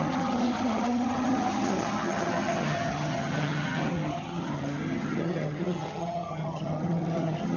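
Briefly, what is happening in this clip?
Several Super 2000 rallycross cars racing together, their engines revving up and down through the gears, several engine pitches heard at once.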